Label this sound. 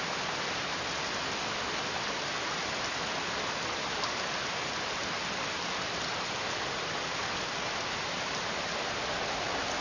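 rain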